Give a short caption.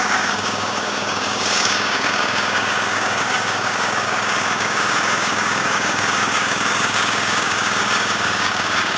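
Powered fodder chaff cutter (toka) running steadily and loudly as green fodder is fed into its flywheel-driven blades.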